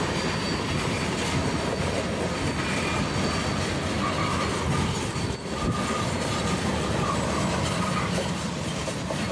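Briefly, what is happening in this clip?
Freight train's tank cars and covered hoppers rolling past with steady wheel rumble and intermittent flange squeal.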